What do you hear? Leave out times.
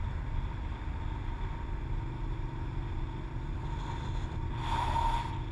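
Motorcycle running at speed along a race track, heard from an onboard camera.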